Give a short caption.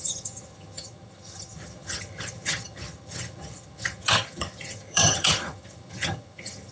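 A metal spoon tossing a wet cucumber and onion salad in a bowl: a run of soft squelching scrapes broken by sharp clinks of the spoon against the bowl.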